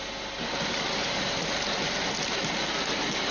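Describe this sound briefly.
Mushroom-washing machine in a cannery running: a steady rush of water with scattered knocks of mushrooms tumbling into the tank.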